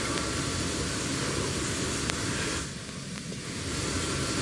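Steady background noise, a low rumble with hiss, that drops briefly about three seconds in.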